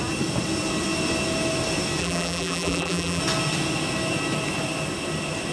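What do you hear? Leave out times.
Steady whine and hum from a parked airliner's running machinery, heard while walking off the aircraft.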